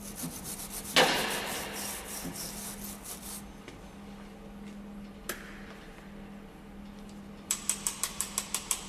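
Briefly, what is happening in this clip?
MIG welder crackling and hissing on rusty steel sheet. It sputters a little because some rust is still left in the metal.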